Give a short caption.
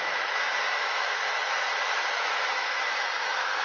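Makita 450 W jigsaw running free in the air, not cutting.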